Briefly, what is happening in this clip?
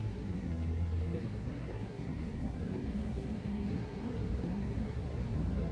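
City street traffic.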